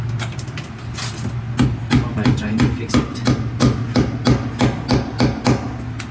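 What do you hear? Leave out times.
A hammer striking repeatedly at the broken concrete wall around a newly laid PPR water pipe.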